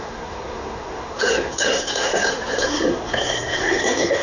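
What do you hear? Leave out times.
Turpentine pouring in a thin trickle and drips from a plastic bottle into a small glass bottle.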